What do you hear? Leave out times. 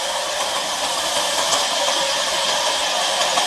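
Large log band saw running, its blade cutting lengthwise through a tree trunk.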